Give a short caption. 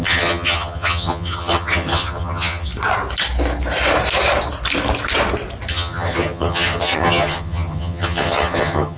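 Chewing and mouth sounds of two people eating rice and curry by hand, with irregular soft clicks and small crunches throughout.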